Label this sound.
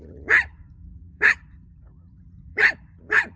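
dog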